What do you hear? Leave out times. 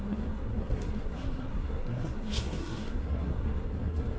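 Steady low engine rumble and road noise heard from inside a city bus cabin.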